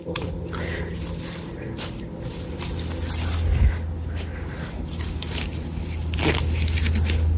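Hand pruners snipping vitex suckers at a tree's base: faint leaf rustling and a few light clicks and snaps of stems, with a quick cluster of them near the end, over a steady low hum.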